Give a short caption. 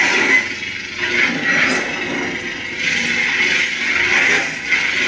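Sabertrio lightsaber playing the KRossguard sound font through its built-in speaker.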